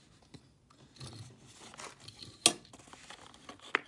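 Plastic blister packaging and card being handled and moved on a tabletop, with a single sharp plastic click about two and a half seconds in, the loudest sound, and a smaller click near the end.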